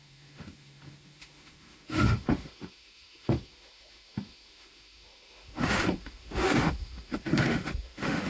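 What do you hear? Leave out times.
Cut pieces of steel angle iron being handled and set down on a workbench: scattered knocks, scrapes and clatter.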